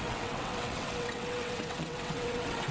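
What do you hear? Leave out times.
Komatsu PC200-8 Hybrid excavator's diesel engine and hydraulics running under load as it digs into rock and soil, with a steady whine that drops out and returns a few times.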